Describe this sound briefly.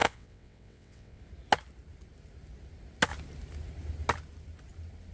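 A 10-inch KRM Bamboo knife with an L6 steel blade chopping into a standing bamboo stalk.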